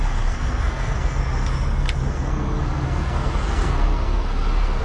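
Heavy-duty wrecker's diesel engine idling, a steady low rumble heard up close, with one sharp click about two seconds in.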